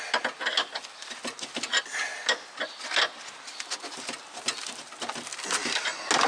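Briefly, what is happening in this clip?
Ratchet clicking in repeated strokes as it turns the forcing screw of a C-frame ball joint press, loading the press to push out a truck's upper ball joint.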